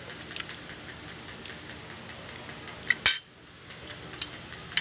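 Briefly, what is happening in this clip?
Metal fork and spoon clinking and scraping on a glass plate while eating: scattered light clinks.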